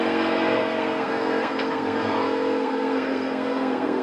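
An engine running at a steady, unchanging speed, with a short high click about one and a half seconds in.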